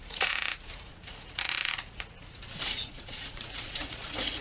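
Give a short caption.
Nylon zip ties ratcheting as they are pulled tight around a foam pool noodle and the wire rim of a collapsible mesh fish basket, with rustling and rattling of the mesh and foam as they are handled.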